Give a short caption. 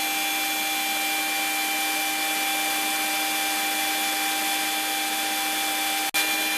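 Electric stand mixer with a wire whisk running at high speed, a steady motor whine, while creaming margarine and sugar for a butter cake batter.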